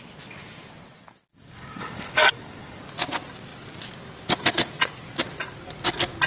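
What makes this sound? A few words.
spinach cutting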